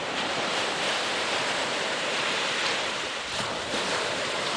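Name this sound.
ocean waves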